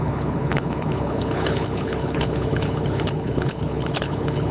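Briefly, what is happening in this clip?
Excavator diesel engine idling steadily, overlaid with sharp metallic clicks of a hand-lever grease gun being pumped into a bucket pin's grease fitting.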